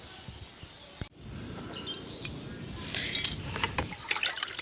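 Water poured from a container onto garden soil, a splashing rush for about two and a half seconds that stops about four seconds in.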